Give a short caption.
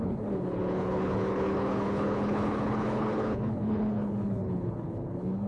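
A Ford Focus ST track car's engine heard loud from inside the cabin while being driven hard on a circuit. The engine note climbs under throttle and drops back sharply several times, as at upshifts. In two quieter, lower-pitched stretches it eases off, as when slowing for corners.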